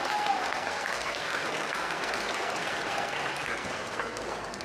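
Audience applauding, a dense spread of clapping that eases off slightly toward the end.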